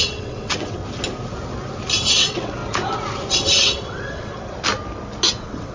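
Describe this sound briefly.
Kitchen utensils clinking and scraping on a tawa while chapatis cook: several sharp clicks.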